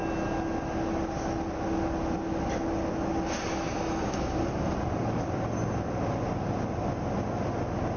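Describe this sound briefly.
Interior sound of a Matsuura Railway MR-600 diesel railcar moving slowly. The diesel engine runs under the floor and the wheels roll on the rails.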